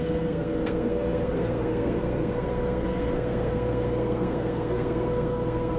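A truck engine running steadily at idle, with a steady hum held on one pitch throughout. A single sharp metal clink about half a second in.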